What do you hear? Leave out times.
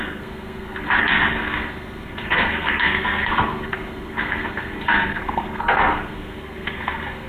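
Russian-European Laika puppy eating dry kibble from a metal bowl.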